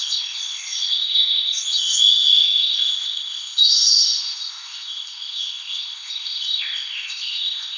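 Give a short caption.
A songbird singing in long phrases of rapid trills and chirps, in four loud bursts with quieter chirping between them.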